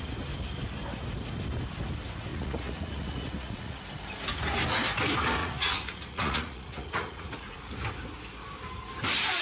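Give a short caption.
Diesel engine of a motor grader running with a low rumble as it climbs onto a flatbed truck.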